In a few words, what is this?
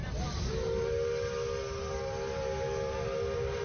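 steam whistle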